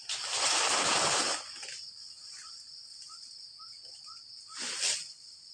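Loud rustling swish of oil palm fronds being handled and dragged, about a second and a half long, with a shorter rustle near the end. Insects keep up a steady high-pitched drone underneath, with a few faint chirps.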